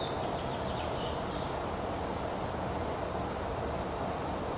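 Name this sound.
barred owl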